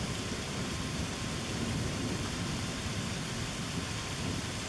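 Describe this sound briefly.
Steady rain falling during a thunderstorm.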